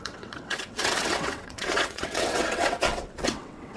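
Small metal hardware (printer rollers, screws and nuts) clinking and rattling inside a plastic bag as it is handled, with rustling of the bag and a run of irregular sharp clicks.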